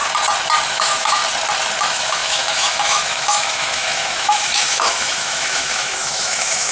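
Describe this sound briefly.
Ground pirandai (Cissus quadrangularis) paste sizzling in hot ghee in a nonstick kadai, with a metal spoon clicking and scraping as the paste is scraped off a steel bowl into the pan.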